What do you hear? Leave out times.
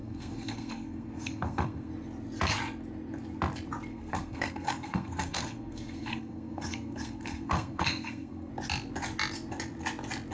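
Metal spoon beating stiff coffee buttercream in a glass mixing bowl: quick, continual scraping and clicking of the spoon against the glass.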